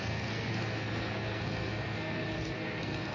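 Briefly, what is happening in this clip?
Cabin noise inside a moving Zhong Tong articulated city bus.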